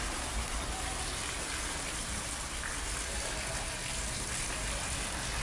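Water from a garden hose spraying and splashing onto a car windshield, a steady hiss of running water on glass.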